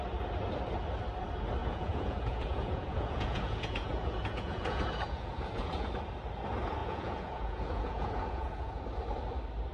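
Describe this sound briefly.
Train running on rails, a steady rumble with a faint steady tone.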